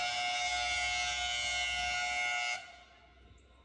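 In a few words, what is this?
train horn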